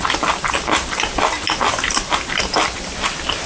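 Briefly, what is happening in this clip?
Close-miked chewing of cold spicy kimchi noodles and a dumpling: dense wet chewing and biting.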